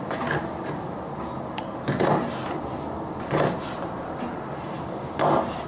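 Kitchen knife chopping spring onion on a plastic cutting board: three sharp knocks of the blade against the board a second or two apart, the last the loudest, with faint light taps between.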